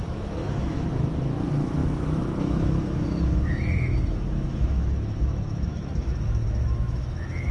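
A car driving along a road, with a steady low rumble of engine and tyres. Three short high chirps come about four seconds apart over the rumble.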